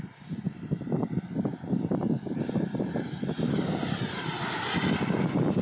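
Jet Central Rhino model jet turbine in a Comp ARF Eurofighter Typhoon, whining louder as the model makes a fast low pass, loudest about four and a half seconds in. Wind buffets the microphone throughout.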